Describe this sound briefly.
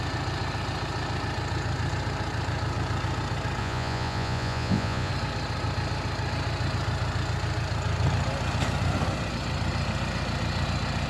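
Toyota Land Cruiser hardtop's engine running at low, steady revs as it crawls down a steep mud bank. There are a few light knocks along the way.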